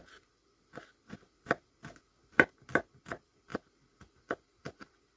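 Kitchen knife chopping garlic on a wooden cutting board: about a dozen sharp knocks, two or three a second, uneven in strength.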